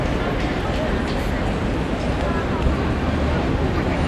Soundscapes > Urban
AMB Barcelona, Spain busy street, tourist, traffic LR
Barcelona, busy square with tourists, locals and traffic. You can hear someone taking a picture near by and a dove flying away
ambience, barcelona, birds, cars, city, doves, field-recording, people, square, street, traffic